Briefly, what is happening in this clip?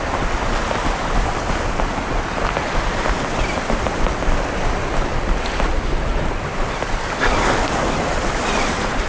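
Steady rush of waves breaking against the rock jetty, mixed with wind on the microphone, with scattered light clicks.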